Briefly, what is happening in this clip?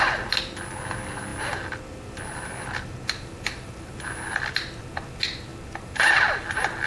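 Cordless impact driver running in a dozen or so short trigger bursts, a whirring motor with a high whine that spins up and down, as it runs the small screws down on a Stihl MS-180C chainsaw's diaphragm carburetor.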